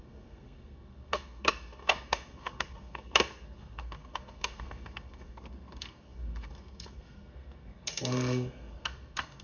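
Phillips screwdriver unscrewing the screws in the plastic base of a Huawei B612 router: irregular sharp clicks and ticks of the metal tip on the screw heads and plastic casing. A brief low buzzing sound comes about seven and a half seconds in.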